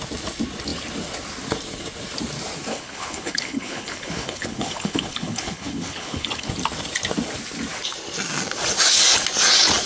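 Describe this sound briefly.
SilverCrest steam iron being pushed back and forth over denim, with faint rustling and small knocks as it slides and is set down.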